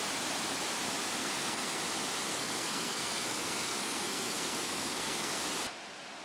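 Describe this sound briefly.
Waterfall rushing: a steady, dense noise of falling water.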